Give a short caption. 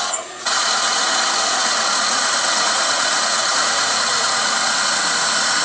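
Abrasive chop saw cutting through a steel pipe. A few light metal clicks come as the pipe is set in the vice.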